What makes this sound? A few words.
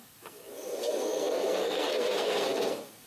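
target carrier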